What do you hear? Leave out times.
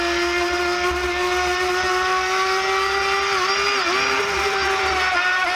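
WLtoys Arrow RC speedboat's electric motor whining at a steady high pitch as the boat runs fast, with water spray hissing off the hull.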